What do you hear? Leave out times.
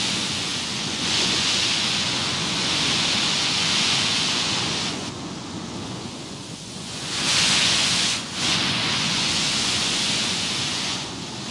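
Stormy wind and heavy sea.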